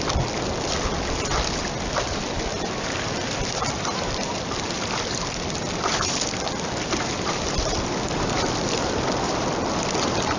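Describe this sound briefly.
Small waves lapping and splashing close by, over a steady rush of wind on the microphone, with a few short, irregular splashes.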